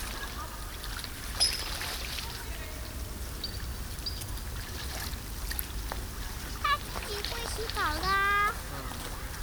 Chinese girl enjoying bird sounds
Small Chinese girl enjoying the sounds of coots and ducks at the Hofvijfer. Binaural recording.
The Hague, The Netherlands